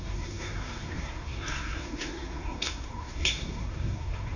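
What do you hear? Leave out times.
Eating rice by hand: fingers squeezing and mixing soft rice on a steel plate, with chewing, giving scattered sharp wet clicks and smacks over a faint steady hum.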